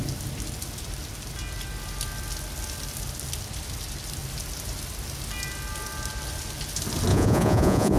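Steady rain through a thunderstorm. A roll of thunder builds about three-quarters of the way in and is the loudest sound.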